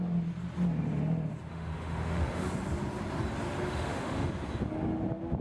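Lamborghini Aventador's V12 engine driving past and pulling away, with a steady engine note at first that gives way to general street traffic noise; another vehicle's engine tone comes in near the end.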